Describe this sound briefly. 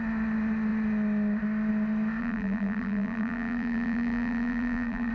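Racing motorcycle's engine heard from onboard at track speed, its note rising and falling with the throttle over the whole stretch, with a few brief sharp dips in pitch.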